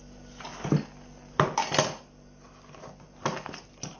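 Paint rollers and their metal roller frames being handled in a paint tray, knocking and clattering against it: a few sharp knocks in small clusters.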